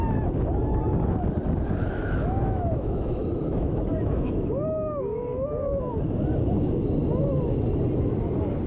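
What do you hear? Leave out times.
Wind rushing over a camera mounted on a roller coaster train at speed, a steady heavy buffeting. Riders' shouts and screams rise and fall over it several times.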